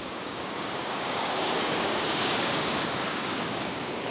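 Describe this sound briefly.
Ocean surf breaking on a sandy beach.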